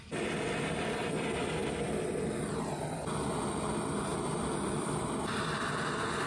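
Handheld butane gas torch burning with a steady rushing hiss that starts suddenly about half a second in, heating a copper pipe joint for tin soldering.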